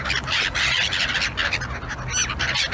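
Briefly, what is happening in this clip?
A flock of black-headed gulls calling over one another in a dense, continuous chatter of harsh cries, dropping off briefly a few times: excited calling as they crowd in for food.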